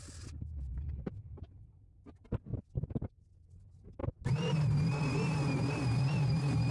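A few sharp wooden knocks as the frame is handled on the bench. Then, about halfway through, an electric random orbital sander switches on and runs steadily against the black walnut leg frame, a low hum with a thin high whine over it.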